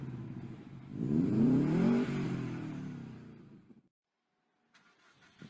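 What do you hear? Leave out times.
Subaru Impreza's flat-four engine blipped repeatedly through a RaceBox aftermarket exhaust, each rev rising and falling back.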